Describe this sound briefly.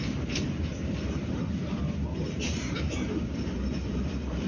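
BKM-60102 tram running along the track, heard from on board: a steady low rumble of wheels and running gear.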